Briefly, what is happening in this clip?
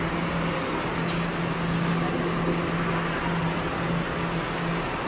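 Road traffic noise: a steady rush of passing vehicles, with a low engine hum that drops out now and then.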